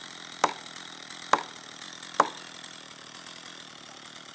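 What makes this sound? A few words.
chainsaw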